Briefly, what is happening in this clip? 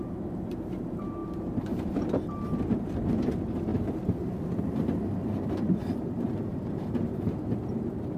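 A Volvo FH12 500 truck's 12-litre six-cylinder diesel running steadily while driving, heard from the cab.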